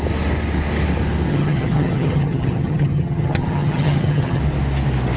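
Snowmobile engine running steadily while under way; about three seconds in its pitch rises over about half a second, then holds at the higher speed.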